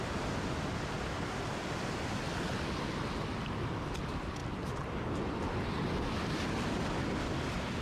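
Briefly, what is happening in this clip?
Heavy surf breaking and washing over a rocky shore right around the microphone, a continuous rush of foaming water.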